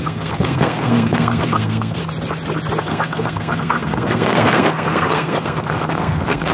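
Green felt-tip marker scribbling on paper in quick back-and-forth strokes as an area is coloured in, with a louder burst of strokes about four seconds in.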